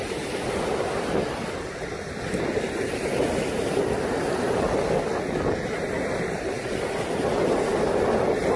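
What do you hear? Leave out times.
Lake Michigan surf breaking on the shore in a steady wash, with wind buffeting the microphone.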